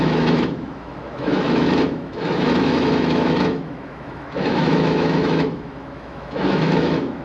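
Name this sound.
machine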